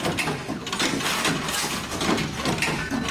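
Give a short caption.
Controls Engineering SB25 automatic book stacking and banding machine running: a continuous mechanical clatter of conveyors and stacker mechanisms, with many quick clicks and knocks.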